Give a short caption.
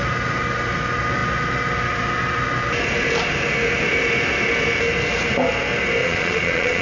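A machine running steadily with a hiss and several held whining tones.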